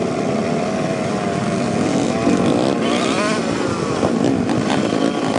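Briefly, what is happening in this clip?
Several off-road dirt bikes running along a trail, their engine notes rising and falling with the throttle.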